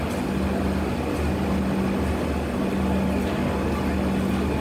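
Steady low mechanical hum of a passenger train standing at a platform.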